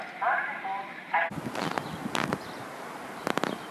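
A tinny, muffled voice, typical of a station loudspeaker announcement, that cuts off abruptly about one and a half seconds in. After that come a few irregular clicks and knocks.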